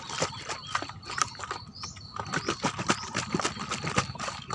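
Plastic bottle of cloudy rice-washing water being shaken by hand, the liquid sloshing and the thin plastic knocking and clicking in quick, irregular strokes, to dissolve the brown sugar settled at the bottom.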